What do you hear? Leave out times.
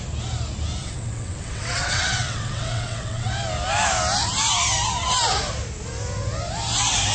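Five33 Light Switch v2 FPV racing quadcopter, with 2207 2070kv brushless motors on a 6S battery, flying laps of a race course: the motor whine rises and falls in pitch with the throttle. It swells sharply for a moment several times as the quad sweeps past close by.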